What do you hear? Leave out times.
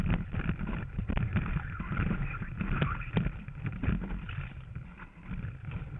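Muffled rush of water and wind on a waterproof camera housing riding on a moving kiteboard, choppy, with many small splashes and knocks.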